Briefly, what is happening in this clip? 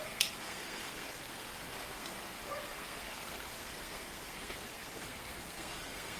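Rain falling steadily, an even hiss of raindrops on roofs and surfaces.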